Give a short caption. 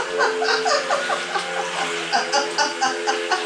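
People laughing and giggling in quick repeated bursts over a steady whine of several tones from racing RC boat motors, whose pitch shifts now and then.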